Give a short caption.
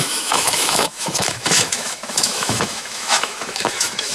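Light knocks and clicks at irregular intervals, from movement and handling while going down into a barge's dark hold.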